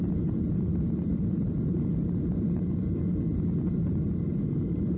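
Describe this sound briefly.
Boeing 737 jet airliner's engines at takeoff power, heard from inside the passenger cabin as a steady, loud low rumble through the takeoff roll and liftoff.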